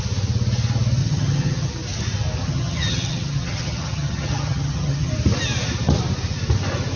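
A small engine running steadily with a low, pulsing rumble. Short bird chirps sound about three seconds in, and a few sharp clicks come near the end.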